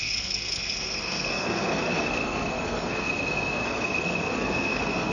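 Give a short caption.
Crickets chirring in one steady high trill.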